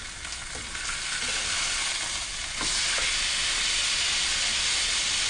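T-bone steak sizzling in hot oil in a frying pan as it is turned over with metal tongs. The sizzle jumps louder about halfway through, once the unseared side meets the hot pan, and then holds steady.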